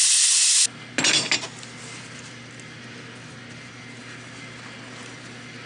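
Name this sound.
siphoning tool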